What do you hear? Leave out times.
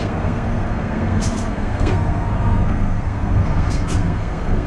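Bordeaux line A Alstom Citadis tram running, heard from inside the driver's cab: a steady low rumble with irregular short clicks and ticks.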